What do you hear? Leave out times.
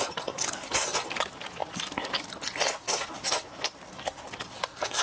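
Close-up eating sounds: a man chewing and biting steamed chicken in chili sauce, wet mouth and lip smacks mixed with irregular crackly clicks as the meat is pulled apart by gloved hands over crinkling aluminium foil.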